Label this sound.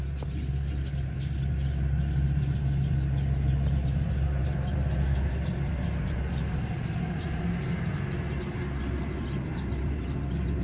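engine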